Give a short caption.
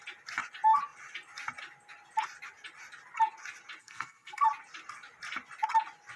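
German-made quarter-hour cuckoo clock's mechanical movement ticking steadily.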